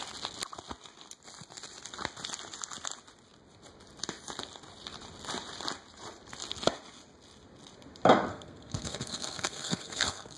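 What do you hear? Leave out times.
Paper packing slip rustling and crinkling as it is handled, in an irregular crackle of small rustles.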